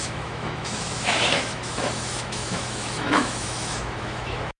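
Aerosol spray paint can spraying in short hissing bursts with brief breaks between them. The sound stops abruptly near the end.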